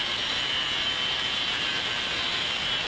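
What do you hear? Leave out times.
Handheld electric power cutter running at full speed and cutting bamboo, with a high motor whine.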